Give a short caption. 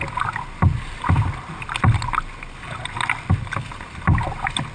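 Kayak paddling on open water.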